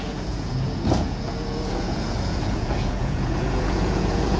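Hyundai wheeled excavator's diesel engine running steadily while it digs, with two short knocks about a second apart near the start.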